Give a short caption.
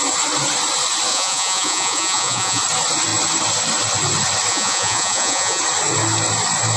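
Fuchka (small puris) deep-frying in hot oil in a pan: a steady sizzle.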